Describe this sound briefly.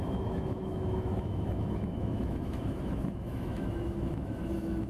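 Bombardier Incentro tram running, heard from inside the passenger car.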